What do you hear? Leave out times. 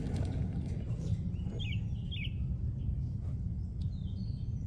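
Small birds chirping.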